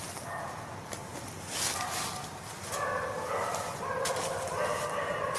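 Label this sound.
animal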